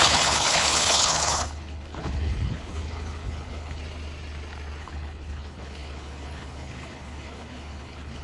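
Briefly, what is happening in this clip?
A car tyre rolling slowly over small foods and crushing them.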